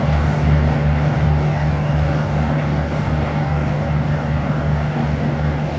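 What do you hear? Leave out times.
Harbour tug's diesel engine running steadily under load as it drags a mud harrow through the riverbed silt, with an even low throb and a steady hum.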